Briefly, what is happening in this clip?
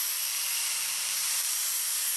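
Angle grinder running steadily with a high-pitched whine as its disc grinds paint and rust off wrought-iron bed rails.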